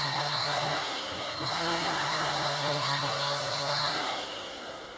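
Gas chainsaw running at steady high speed while ripping lengthwise through a mahogany log. The engine dips briefly about a second in and picks back up, then winds down and stops near the end.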